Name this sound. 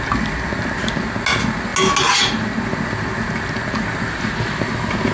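skimmer and pot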